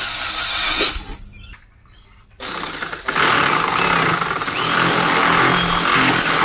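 Cordless drill running for about a second while boring a hole, then after a short pause a power tool starts up and runs steadily and loudly.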